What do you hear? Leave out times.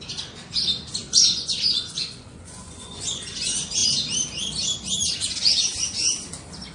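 Small birds chirping over and over in quick, high calls, with no speech.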